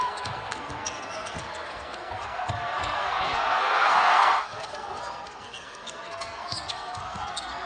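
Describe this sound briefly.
Basketball game sound in an arena: a ball dribbling and knocking on the hardwood court throughout, under a constant murmur of the crowd.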